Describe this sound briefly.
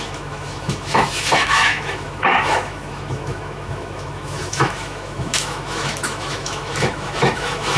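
Kitchen handling sounds: scattered knocks, scrapes and clinks of dishes and utensils.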